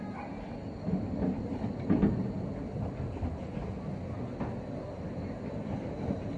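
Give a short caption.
Narrow-gauge railway coaches rolling slowly past: a steady low rumble of wheels on rail with intermittent clicks and knocks over the rail joints.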